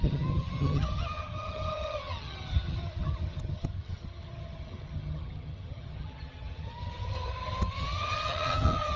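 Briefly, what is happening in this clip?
Electric motor of a large RC speedboat run on a 6S battery, a high whine that rises and falls in pitch again and again as it speeds up and eases off across the water. Wind rumbles on the microphone underneath.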